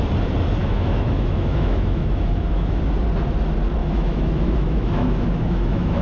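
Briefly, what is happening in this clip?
Steady low rumble of a moving vehicle's engine, unchanging throughout.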